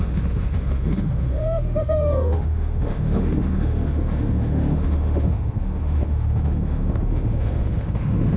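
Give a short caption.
Alpine coaster sled running fast down its steel rail, its wheels giving a loud, steady rumble with scattered clicks and rattles over the track joints.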